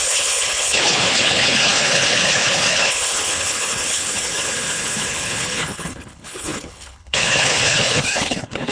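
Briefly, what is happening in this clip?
A DeWalt DCD999 cordless drill at full speed turning a Strikemaster Mora hand auger through lake ice.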